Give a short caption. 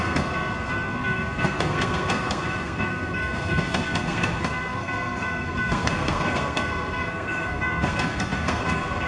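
Loaded tank cars of a long freight train rolling past close by, their wheels clattering and banging over a railroad diamond crossing in an irregular run of clicks over a steady rumble. A steady high-pitched whine of several tones sits above the clatter throughout.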